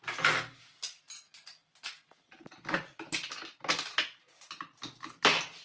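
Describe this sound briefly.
Plastic filter cartridges and push-fit fittings of an LG RO water purifier handled by hand: a string of sharp clicks and knocks.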